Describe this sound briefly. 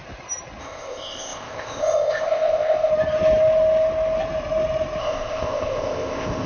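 Side-loading recycling garbage truck with an Iveco cab working at the kerb: its diesel engine runs and revs while a steady whining tone comes and goes.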